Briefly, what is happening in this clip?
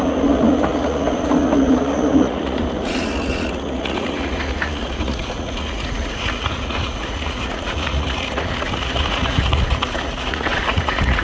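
Mountain bike riding over gravel and boardwalk: steady tyre rumble and rattle.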